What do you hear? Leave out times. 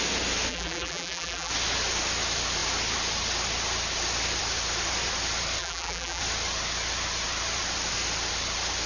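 Pressure washer wand spraying a concrete sidewalk at close range: a loud, steady hiss of high-pressure water striking the surface as it strips spray paint.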